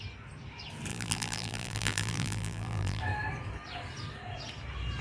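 Domestic pigeons flapping their wings: a rapid burst of wing claps about a second in, lasting a second or so, followed by a few faint short bird calls.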